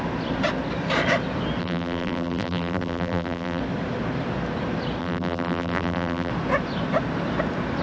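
A dog barking in short, separate barks, a couple about half a second in and several more around six and a half seconds in, over a steady background hum.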